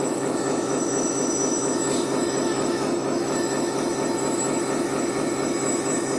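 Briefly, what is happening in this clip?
Scale RC dump truck's electric hydraulic pump whining steadily as it raises the tipper bed, over the sound module's simulated diesel engine running in an even rhythm through a small speaker.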